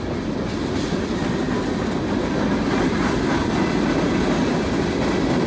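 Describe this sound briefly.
Norfolk Southern freight train cars rolling past, with steady rumble and wheels clacking over the rail joints.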